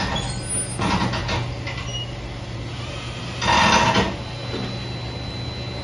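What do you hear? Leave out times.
Interior running sound of a Nagasaki Electric Tramway 3000-series tram at low speed: a steady low hum.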